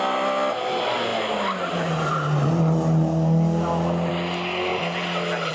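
Race car engine running hard through a tight bend. Its pitch falls about two seconds in as the car slows, then holds steady while the car slides round sideways with its tyres skidding.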